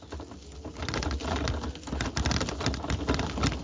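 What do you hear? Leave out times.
Wheels rolling over a dirt and gravel road.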